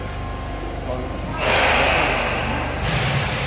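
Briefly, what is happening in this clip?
Tobu 20050 series subway train pulling out of the station.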